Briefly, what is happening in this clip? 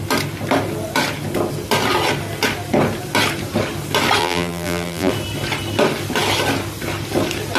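Metal spoon clinking and scraping against an aluminium kadai as peanuts and chana dal are stirred frying in oil, with a light sizzle.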